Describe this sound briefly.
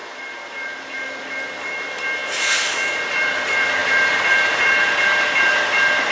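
Amtrak passenger train's locomotive horn sounding for a grade crossing.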